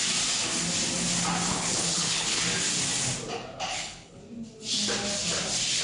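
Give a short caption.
Handheld bidet sprayer spraying water onto a tiled bathroom floor and toilet: a steady hiss that stops briefly a few times.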